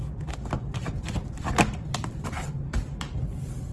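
A tarot deck being shuffled by hand: a run of quick, irregular card clicks and slaps, with one sharper snap a little before the middle.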